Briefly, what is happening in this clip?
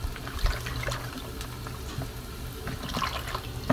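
Liver, kidney and vegetables frying in oil in a pan, a steady sizzle.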